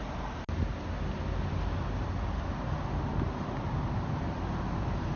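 Outdoor city ambience: a steady low rumble of wind on the microphone with distant traffic, starting after a brief dropout under a second in.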